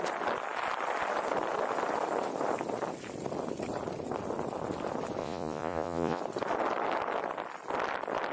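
Bicycle rolling fast downhill on a rough mountain track: steady rolling noise of tyres over gravel and stones, with scattered clicks and rattles.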